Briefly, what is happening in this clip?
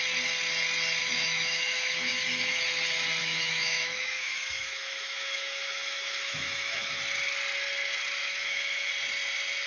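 Handheld angle grinder running continuously, its disc grinding the edge of a steel lawn mower blade to sharpen it and take out dings. The grinding noise grows heavier and lighter a few times as the disc is pressed on and eased off the blade.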